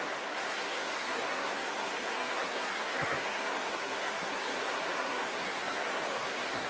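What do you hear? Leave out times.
Shallow river flowing steadily over a stony bed and around a line of stepping stones.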